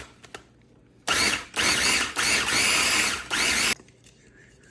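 Small electric food chopper pulsed in four bursts over about three seconds, its motor whirring as the blades chop charred tomatoes, onion and jalapeño into salsa.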